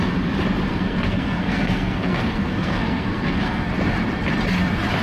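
Passenger coaches of a Pakistan Railways train rolling past: a steady rumble with the wheels clicking over the rail joints at irregular intervals.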